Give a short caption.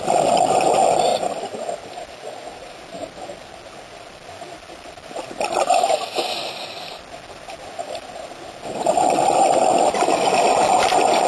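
Scuba diver breathing through a regulator underwater.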